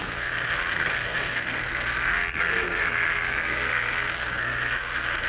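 Electric hair trimmer running with a steady buzz as it cuts the skin line of a skin fade.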